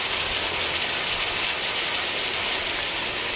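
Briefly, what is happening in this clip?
Gas torch flame hissing steadily as it heats a steel bevel gear. After a brief break, the hot gear is plunged into a tin of oil: a sudden loud sizzling hiss as the oil flares, easing into a steady sizzle as the gear is oil-quenched.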